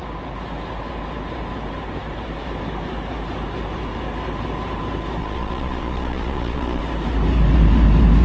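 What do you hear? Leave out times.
A train approaching along the line, its sound growing slowly louder, with a steady high tone.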